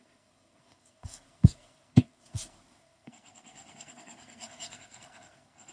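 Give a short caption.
Stylus tip scratching faintly on an iPad's glass screen in quick back-and-forth shading strokes, in three stretches.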